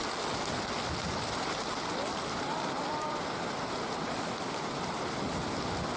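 Steady rain falling, an even hiss with scattered patter of drops.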